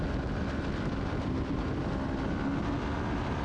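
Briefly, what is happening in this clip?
Kawasaki Ninja 400's parallel-twin engine running hard at racing revs, its pitch rising and falling with throttle and gear changes through the corners, under heavy wind noise on the onboard microphone.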